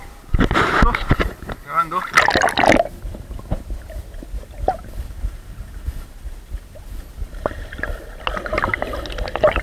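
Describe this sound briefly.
Water splashing and sloshing around a camera held at and below the surface of a lake, with muffled underwater sound between the splashes.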